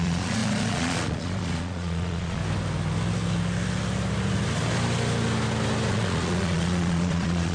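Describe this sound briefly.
Dodge Ram 2500's Magnum gasoline engine revving up and down as the pickup spins its rear tyres in mud doing donuts.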